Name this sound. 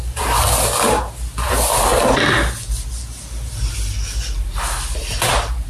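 hair rustling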